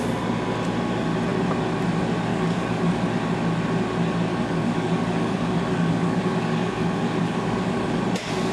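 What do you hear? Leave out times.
A portable generator runs steadily under load while a plasma cutter burns through a steel hold-down bolt.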